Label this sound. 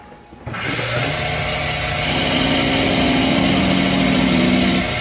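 wood lathe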